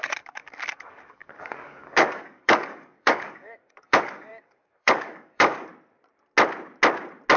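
Shotgun firing a rapid string of about nine shots, half a second to a second apart, starting about one and a half seconds in. Struck steel targets ring briefly after a couple of the shots.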